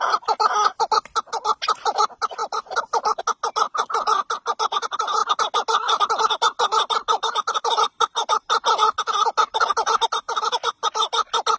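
Chukar partridges calling: a fast, unbroken run of clucking, chattering calls.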